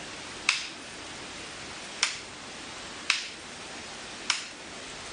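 Radio transmitter's rate toggle switch clicking four times, flipped between 80% and 100% rates, over a steady low hiss.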